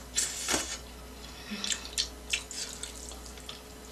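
A person slurping and chewing potato ramen noodles: a strong wet slurp about half a second in, then a string of short wet smacking and sucking sounds.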